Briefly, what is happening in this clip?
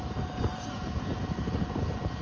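Motorboat running fast, a steady rush of engine and churning wake water, with wind buffeting the microphone.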